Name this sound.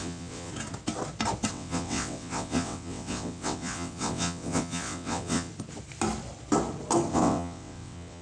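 ladle stirring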